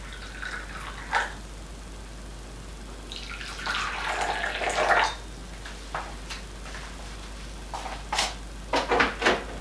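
Krups XP 3440 espresso machine warming up: scattered ticks and clicks, with a short watery hiss and gurgle about four seconds in and a quick run of clicks near the end.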